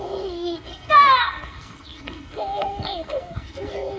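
Young children's voices calling out while playing, with one loud, high squeal that falls in pitch about a second in.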